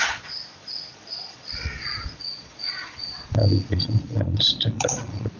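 Computer mouse and keyboard clicks, scattered through the second half, over a low rumble and a faint steady high pulsing tone.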